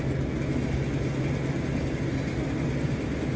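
A steady low machine hum with an even hiss, unchanging throughout.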